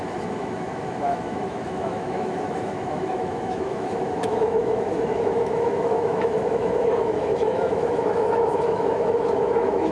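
BART train running at speed, heard from inside the passenger car: a steady rumble of wheels on rail with a humming tone that grows louder about halfway through.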